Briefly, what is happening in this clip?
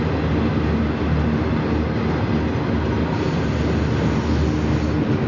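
Double-stack intermodal freight train's loaded well cars rolling past steadily, steel wheels running on the rails in an unbroken stream of noise.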